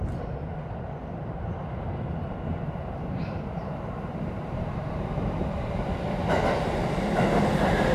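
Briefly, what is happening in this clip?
Shin-Keisei 8800 series electric train with Mitsubishi full-SiC VVVF inverter drive pulling into the platform. Its low rumble grows louder.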